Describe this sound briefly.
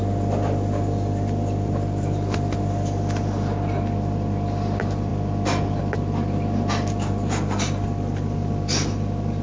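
Steady electric hum of a marine aquarium's pumps, a low drone near 100 Hz with fainter higher tones above it, with scattered light clicks and ticks.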